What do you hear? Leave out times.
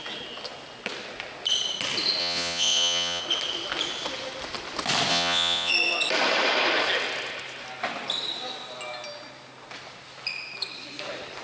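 Futsal ball being kicked and bouncing on a sports hall's wooden floor, with sneakers squeaking sharply as players turn, all echoing in the large hall.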